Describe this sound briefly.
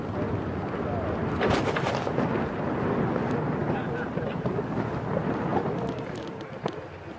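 Open-air arena ambience.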